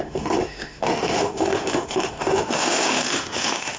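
Foil mystery-figure bag crinkling and rustling in irregular crackles as it is pulled from its small cardboard box and handled.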